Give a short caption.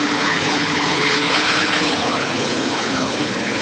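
A field of dirt modified race cars' V8 engines running at racing speed, a loud continuous pack sound whose pitch sweeps up and down as cars come past.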